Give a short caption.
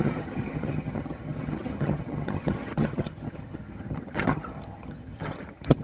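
A vehicle on the move with road noise and wind buffeting the microphone.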